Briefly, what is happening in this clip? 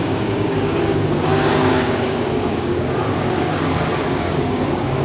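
A field of dirt-track race cars running laps around the oval, heard from the grandstand as a steady mix of engines.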